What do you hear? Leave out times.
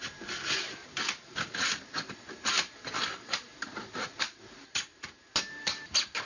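Cordless screwdriver driving screws in a few short runs over the steady running of a 3D printer.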